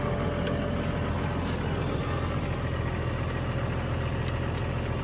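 Tractor engine idling close by, a steady low hum, with a few light metal clinks from the drawbar and hitch being handled.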